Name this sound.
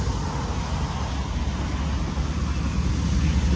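street noise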